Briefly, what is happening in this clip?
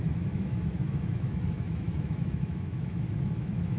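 Cabin noise inside a Boeing 787-8 airliner on final approach: a steady low rumble of the engines and the airflow over the wing with its flaps extended, with a faint steady tone above it.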